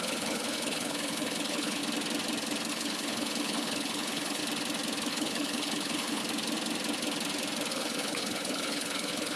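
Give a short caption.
A car engine idling steadily, heard from in front of the car.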